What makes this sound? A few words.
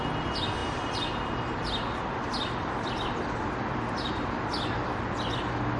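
bird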